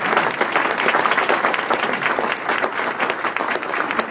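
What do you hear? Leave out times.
A roomful of people applauding.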